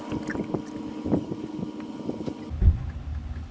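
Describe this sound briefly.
Handling clicks and knocks from a plastic quart bottle of motor oil.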